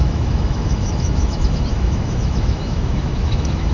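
Low wind rumble on the microphone. A small bird sings a quick run of high, falling notes about a second in.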